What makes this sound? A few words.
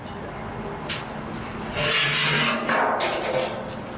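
sheet metal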